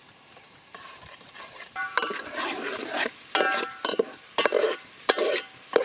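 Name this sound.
ladle stirring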